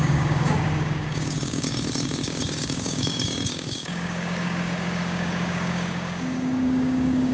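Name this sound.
truck engine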